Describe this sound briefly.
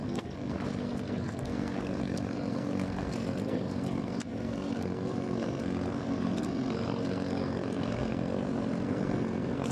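The small 6–7 hp longtail engine of a ketinting racing boat running at full throttle, a steady loud drone that holds without a break.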